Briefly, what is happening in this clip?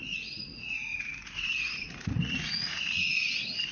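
Fireworks going off.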